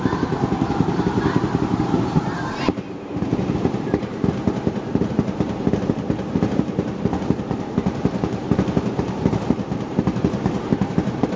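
Fast, loud percussion driving a cheerdance routine, a dense unbroken run of hits that cuts out for a moment about three seconds in.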